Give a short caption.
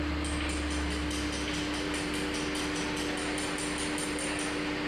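Hammer striking steel: one hard ringing blow.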